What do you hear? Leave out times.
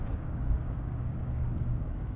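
A motor vehicle driving past.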